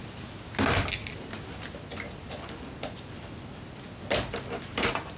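Handling noise as a circuit board is freed and lifted out of a Behringer X32 mixing console's opened top panel: a knock about half a second in, then a sharp click and a few lighter clicks near the end.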